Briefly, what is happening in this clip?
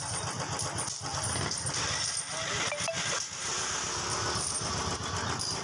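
Motorcycle engine running steadily nearby, a continuous low, fast-pulsing throb.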